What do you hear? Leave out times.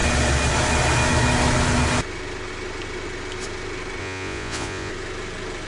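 Burlak 6x6 all-terrain vehicle heard from inside its cab while driving: a loud, low rumble with a steady hum.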